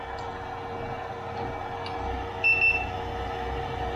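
Handheld infrared thermometer giving a short, high-pitched beep about two-thirds of the way in as it takes a reading, over a steady background hum.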